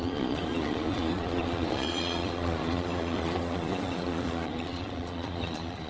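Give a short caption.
Tram passing close by.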